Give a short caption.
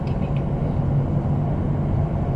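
Car moving slowly, a steady low engine and tyre rumble with a few faint ticks.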